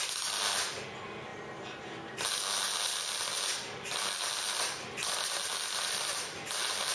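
MIG welder arc crackling as a steel wiper-linkage spindle is welded onto its bracket, laid down in five short runs of about a second to a second and a half each, with brief pauses between.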